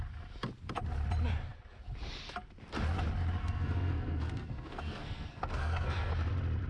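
Polaris Indy XLT 600 triple's three-cylinder two-stroke engine running on only two cylinders, one cylinder dead. The engine note drops off for about a second near the start, then picks back up and runs steadily.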